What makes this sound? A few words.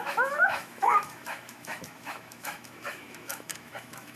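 dog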